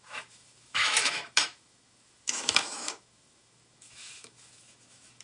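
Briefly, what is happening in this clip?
Hands handling an iPod Touch and sliding over a rubber work mat: a few short rubbing and scraping sounds.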